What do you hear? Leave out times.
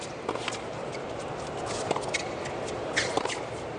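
Tennis rally on a hard court.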